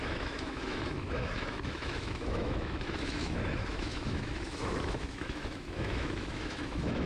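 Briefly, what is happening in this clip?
Hardtail mountain bike descending a wet dirt trail at speed: a steady rush of wind on the microphone and tyres rolling on dirt, broken by frequent short knocks and rattles as the bike hits bumps.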